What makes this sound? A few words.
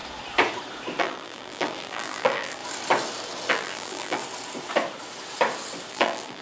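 knocking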